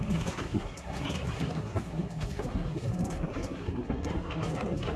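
A low steady boat engine hum with wind buffeting the microphone, and light rustles and knocks as a nylon gill net is pulled in over the gunwale.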